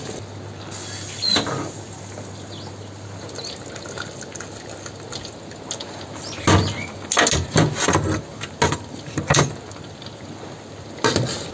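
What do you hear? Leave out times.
A metal ladle clinks and knocks against a steel cooking pot and a scalloped metal serving tray as boiled lamb head pieces are lifted from the broth and set down, with some splashing of liquid. A few sharp clatters stand out between quiet stretches.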